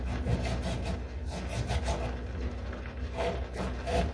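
Kitchen knife slicing a red onion against a chopping board: a quick run of soft rasping cuts, several a second.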